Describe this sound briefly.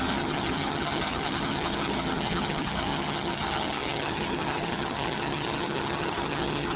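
Truck-mounted drum wood chipper running under load as its crane grapple feeds it logs: a steady, dense mix of engine and chipping noise.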